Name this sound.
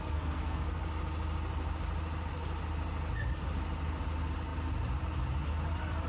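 engine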